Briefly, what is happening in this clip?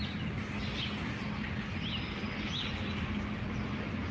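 Birds chirping now and then, five or so short high calls over a steady low hum of background noise.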